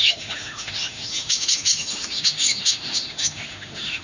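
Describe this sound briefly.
A flock of budgerigars chattering, a dense, continuous run of quick high chirps and warbles.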